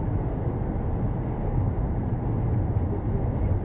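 Steady road and engine rumble of a car cruising at highway speed, heard from inside the cabin by the dashcam, with no sudden sounds.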